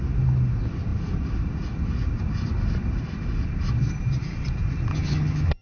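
Steady low background rumble, with faint light scratching and clicking as the compressor is handled and its mounting position marked.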